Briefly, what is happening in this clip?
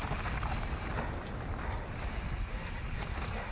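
Wind rushing over the microphone and the rumble of a Propain Tyee 29-inch enduro mountain bike's tyres on a dirt trail during a descent.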